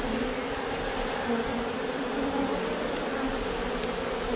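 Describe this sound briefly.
A mass of Africanized honey bees buzzing around their disturbed tire nest during a cutout: a steady, many-toned hum.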